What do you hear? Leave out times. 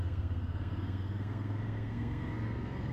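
Honda XL1000V Varadero's 1000 cc V-twin engine running at low road speed, heard on board the bike as a steady low engine note.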